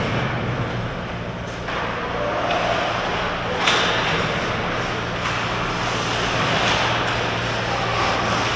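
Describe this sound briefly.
Ice hockey play in an arena: skates scraping on the ice and sticks clacking, with a couple of sharp knocks.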